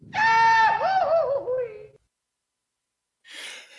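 A man's high-pitched vocal wail, held steady for about a second, then wobbling and sliding down in pitch before it dies away. A short breathy exhale follows near the end.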